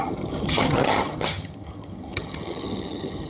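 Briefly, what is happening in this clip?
Plastic Lego bricks handled and pressed together by hand.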